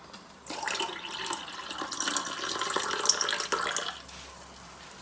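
Liquid poured into a glass mug, filling it with tea, for about three seconds, starting just under a second in.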